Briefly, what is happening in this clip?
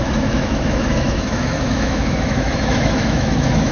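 A boat engine idling, a steady low rumble that holds even throughout.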